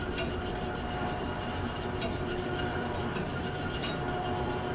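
Wire whisk stirring in a small stainless steel saucepan, with irregular light ticks and scrapes against the pan, as butter is whisked into a simmering red wine reduction to emulsify it.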